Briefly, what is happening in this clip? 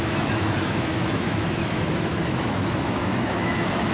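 Freight trains passing close by. First a double-stack container train runs by with a steady rumble and the clatter of wheels on rail.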